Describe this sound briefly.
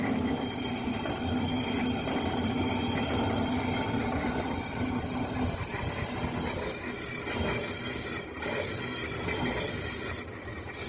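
Horizontal milling machine running a toothed side-milling cutter through a metal dog-clutch blank, cutting the clutch's jaw slots: a steady machine drone with a high whine.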